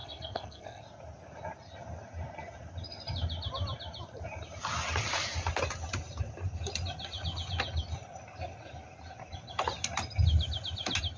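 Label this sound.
bird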